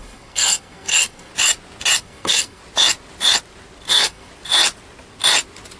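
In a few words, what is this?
sandpaper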